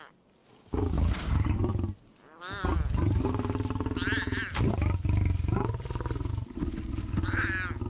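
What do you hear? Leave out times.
Adult male lion growling in long, deep, gruff bouts, again and again with short pauses between.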